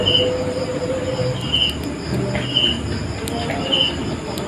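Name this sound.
cricket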